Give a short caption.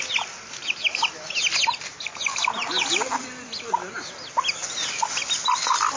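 Chickens clucking, with the thin high cheeping of a chick.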